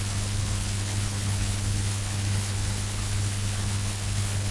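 A steady low hum with a hiss of background noise, with no speech: the noise floor of the recording.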